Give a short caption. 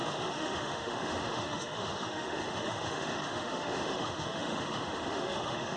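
Vande Bharat Express (Train 18) electric trainset passing close by at speed.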